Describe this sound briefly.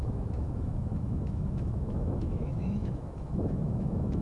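Deep, steady jet rumble rolling across the airfield.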